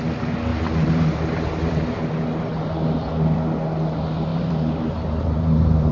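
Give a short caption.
Steady engine drone, a low hum that swells and fades.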